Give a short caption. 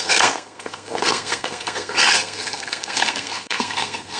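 Handling sounds from opening a small cardboard box and pulling out a string of silver-bead wire fairy lights: irregular rustling and scraping of card with light clicks.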